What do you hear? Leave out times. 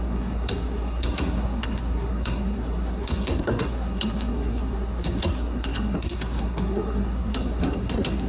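Hand torque wrench ratcheting and clicking as the bolts of an E4OD/4R100 transmission pump are run down to 20 ft-lb in a criss-cross sequence: a string of sharp, irregular clicks over a steady low hum.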